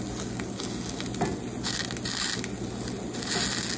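Pancakes frying in oil in a pan, a faint sizzle, with a few light clicks of a slotted spatula against the pan and a brief louder hiss about two seconds in.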